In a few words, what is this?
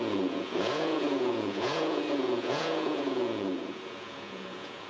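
car exhaust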